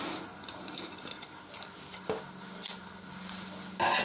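A few faint, sharp clicks and taps, the clearest about three seconds in, then a quick cluster of them near the end, from the crochet hook and work being handled on a wooden table.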